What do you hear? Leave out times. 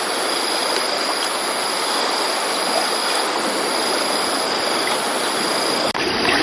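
A shallow stream running steadily, with several splashes of water as a person wades and scoops in it.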